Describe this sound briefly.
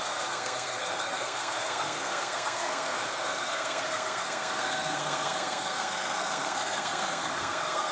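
Bridgeport milling machine running steadily, its spindle and power feed driving a homemade single-point fly cutter in a slow, light skim cut across the deck of Kawasaki S2 350 engine cases, a continuous machine hum with several steady tones.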